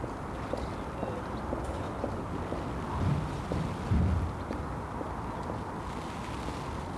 The Drive Westfield Drive Parker Avenue Brackenfield Road Meadowfield Road Brierfield Road
At a crossroads
pigeons surf the gusting wind
spilling across the skyline
Rooftop perched
pigeons
magpie
ariels substitute for tree tops
England, United Kingdom